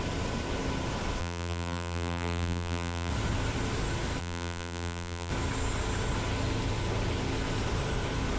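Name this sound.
hydro jetting machine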